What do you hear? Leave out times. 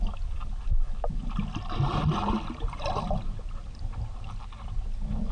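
Water sloshing, splashing and gurgling as someone swims, over a steady deep rumble.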